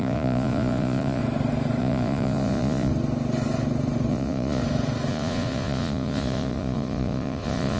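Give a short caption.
Small petrol engine of a concrete vibrator running steadily at constant speed while its poker consolidates freshly poured concrete in the beam formwork.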